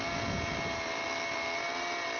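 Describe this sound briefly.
Petrol chainsaw running at high revs while carving hair detail into hard, resinous Mediterranean pine.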